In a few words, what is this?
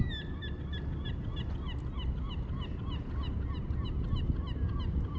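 bird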